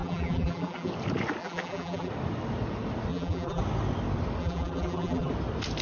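Steady outdoor ambience of wind and water on the microphone. There is a short rush of noise at the start as the fishing line is pulled up out of the water, and two quick sharp clicks near the end as a stick knocks against a metal bowl.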